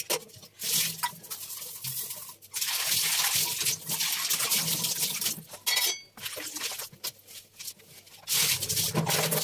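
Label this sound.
sink water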